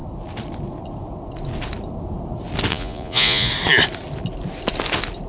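Foley of a heavy iron chain jangling: faint scattered clinks, then a louder metallic rattle and clink about three and a half seconds in, over a steady low ambient rumble.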